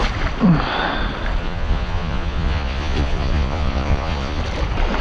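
Strong wind buffeting the microphone, a steady low rumble, with one short sound falling in pitch a little under a second in.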